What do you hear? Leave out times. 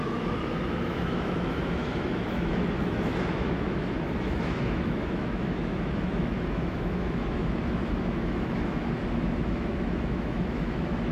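A New York City Subway R211 train pulls out of an underground station.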